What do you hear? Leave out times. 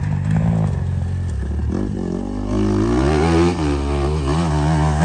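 Kawasaki KX 250F four-stroke single-cylinder motocross bike ridden hard around a dirt track, its engine revving up and dropping off over and over.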